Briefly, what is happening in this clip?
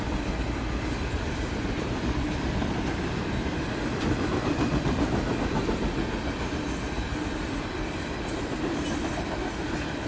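CSX Tropicana juice train's insulated boxcars rolling past at close range: a steady, unbroken noise of steel wheels running on the rails.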